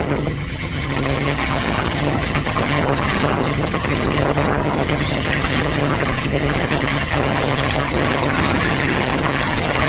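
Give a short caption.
Wind rushing over an action camera's microphone while a mountain bike rides downhill on a loose, rocky dirt trail, with the tyres crunching over dirt and rocks and the bike rattling.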